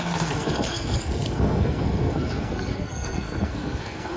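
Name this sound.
garbage truck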